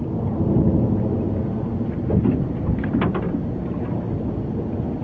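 Steady low rumble of wind and water out on open sea, with a few short crackles, a cluster of them about three seconds in.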